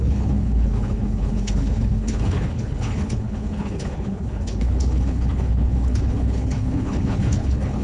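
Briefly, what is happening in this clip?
City bus running along in traffic, heard from inside the cabin: a steady low engine and road drone whose pitch drifts slightly.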